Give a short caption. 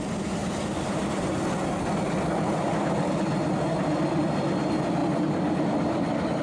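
Narrow-gauge park-railway steam locomotive hauling a train of carriages along the track.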